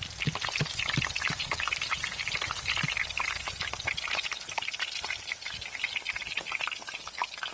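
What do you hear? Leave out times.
Hot oil sizzling and crackling around whole small birds deep-frying in a clay pot, a dense run of small pops over a steady hiss.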